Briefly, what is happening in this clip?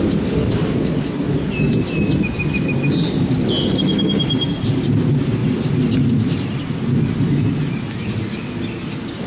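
Thunder rumbling after a lightning strike.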